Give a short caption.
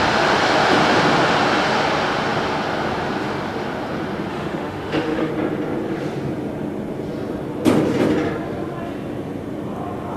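Worn Thyssen inclined elevator running on its sloped track behind closed doors.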